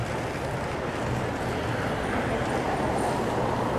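Steady city street traffic noise, an even low rumble of passing cars.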